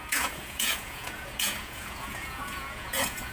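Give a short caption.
Long-handled metal spatula stirring and turning shrimp in a wide metal wok, scraping and clinking against the pan a dozen or so times at uneven intervals. Under it the butter-garlic sauce sizzles steadily.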